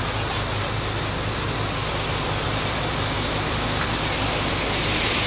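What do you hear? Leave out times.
Mini walk-behind combine harvester running steadily while cutting and threshing wheat. Its small air-cooled engine drones under a dense mechanical rattle and hiss from the cutter, threshing drum and fan.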